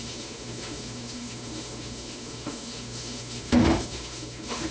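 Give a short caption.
Tap water running steadily into a sink while hands are washed.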